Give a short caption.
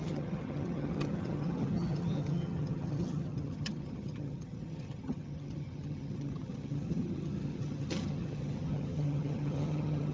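Car engine and road noise heard from inside the cabin while driving, with the engine note rising and falling as the speed changes.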